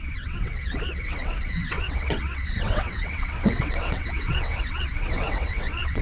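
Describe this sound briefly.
Shimano Ocea Jigger overhead jigging reel being cranked, its gears giving a faint wavering whir, over a steady low rumble of wind and boat noise.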